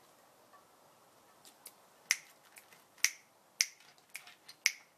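A series of sharp clicks starting about two seconds in, with four or five loud ones roughly half a second apart and fainter ones between: small hard objects knocking together as pebbles in a plant pot are handled.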